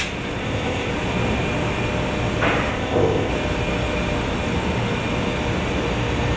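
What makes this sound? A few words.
CNC router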